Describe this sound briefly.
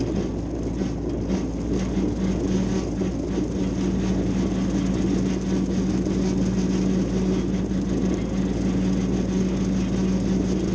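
Mahindra diesel tractor running steadily at working speed while driving a PTO-powered brush hog rotary cutter through tall grass, a constant even drone with no change in engine speed.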